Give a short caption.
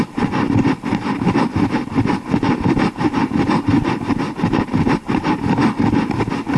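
Wind and movement noise on a YI 4K+ action camera's built-in microphone as the runner carrying it jogs: a steady, irregular rumbling buffeting with no pauses.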